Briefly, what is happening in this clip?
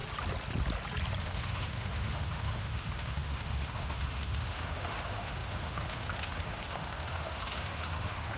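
Shallow stream running and trickling over rocks, a steady watery rush.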